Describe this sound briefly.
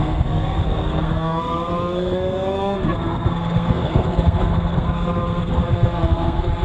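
Two-stroke road-racing motorcycle engine heard from onboard, running hard under acceleration. Its pitch climbs as it revs out and drops sharply several times at gear changes and corners.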